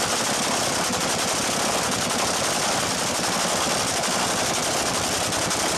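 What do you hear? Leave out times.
Supercharged nitromethane-burning ("fuel motor") drag boat engine being test-fired as a warm-up: it runs at a steady idle through open short headers, a loud, even rapid-fire rattle.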